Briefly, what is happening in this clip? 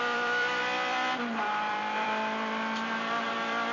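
Renault Clio Sport's engine driven hard, heard from inside the cabin.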